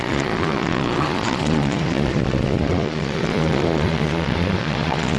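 Steady wind noise on the microphone of a camera riding on a moving bicycle, mixed with traffic on a main road.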